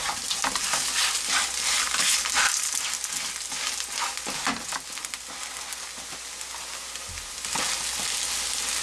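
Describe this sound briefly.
Chive pancake (buchujeon) sizzling in oil in a nonstick frying pan.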